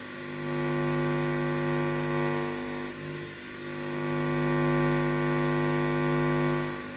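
50 Hz mains hum played through a Marantz CRS-8000 receiver's speakers, induced into its circuits by the stray magnetic field of a mains transformer held close to the boards. The hum swells about half a second in, dips briefly, swells again, then fades near the end as the transformer's position changes.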